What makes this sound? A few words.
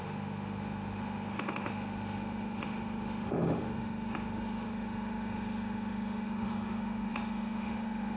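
hum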